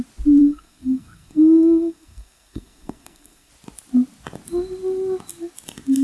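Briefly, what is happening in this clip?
A woman humming a slow, wordless tune with her mouth closed: short low notes broken by a few longer held ones, in phrases with brief pauses. A few faint clicks fall between the phrases.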